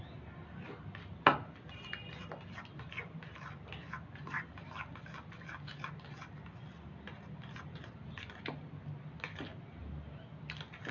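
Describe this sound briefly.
Metal spoon stirring thick white glue in a small ceramic dish: irregular clicks and taps of the spoon against the dish.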